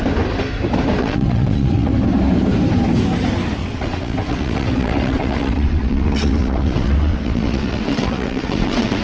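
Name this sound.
train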